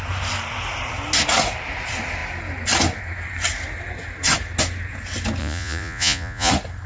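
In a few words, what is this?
wood knocks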